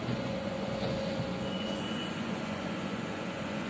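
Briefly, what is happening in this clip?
Mahindra EarthMaster VX backhoe loader's diesel engine running steadily, heard from inside the cab, with a faint whine that comes and goes over it.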